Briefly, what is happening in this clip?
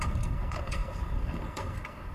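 Loose basalt stones clicking and knocking against each other as a rock is shifted by hand and feet step over the rubble. The knocks come irregularly.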